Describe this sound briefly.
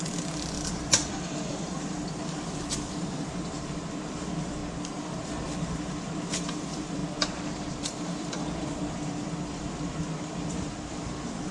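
Steady low machine hum, with scattered sharp clicks and taps as a knife works a flounder against a wooden board and plastic sheet.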